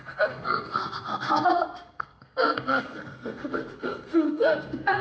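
Young boys giggling and laughing breathlessly with gasps, in two long fits with a short break about halfway through.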